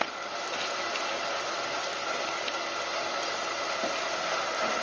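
Two light knocks right at the start, a wooden spoon against a cooking pot as sadza is scooped out, over a steady hiss with a faint hum.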